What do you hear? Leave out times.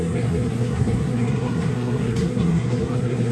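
A steady low hum of a small motor running without change.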